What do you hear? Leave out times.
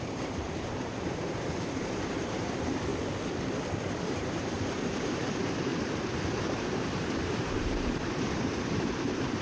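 A rocky mountain stream rushing steadily over boulders through whitewater riffles.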